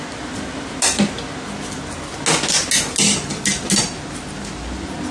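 A crow's beak and claws clicking and tapping on plastic cups as it pecks at apple pieces: a single tap about half a second in, a quick run of five or six sharp clicks a little after halfway, then two more.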